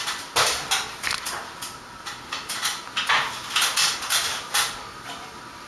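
1991 SMC Promo Deluxe 36-inch bottom-mount ceiling fan running on low speed, about 120 RPM, with a faint steady hum. Over it comes a run of irregular rustling whooshes that fade out near the end.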